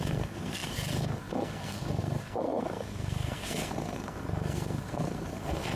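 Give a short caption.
Domestic cat purring close to the microphone.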